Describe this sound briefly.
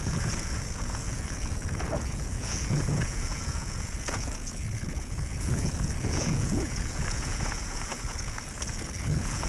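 Wind buffeting the microphone over the rattle and clatter of a mountain bike riding a rough trail, with scattered knocks.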